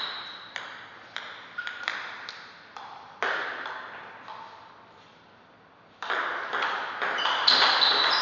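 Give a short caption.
Table tennis rallies: the plastic ball clicking off rubber paddles and bouncing on the table in quick alternating strokes.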